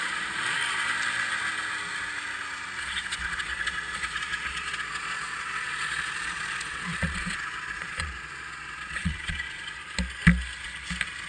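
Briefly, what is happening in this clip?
Snowmobile's two-stroke twin engine (2012 Polaris IQ Shift 550) revving up and down.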